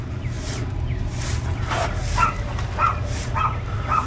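Stiff-bristle hand brush stroked repeatedly over fresh concrete, giving it a broom finish: soft scratchy strokes about two or three a second. Short high-pitched chirps sound over it in the second half.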